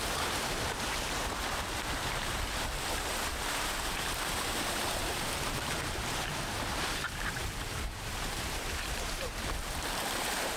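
Steady, loud rush of wind buffeting the microphone, mixed with the wash of ocean surf.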